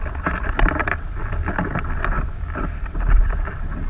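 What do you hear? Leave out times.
Hang glider launch heard from a wing-mounted camera.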